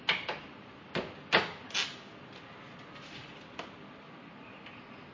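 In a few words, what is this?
metal frame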